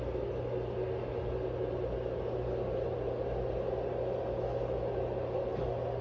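Steady low hum with a faint even hiss: indoor room tone, with no distinct events.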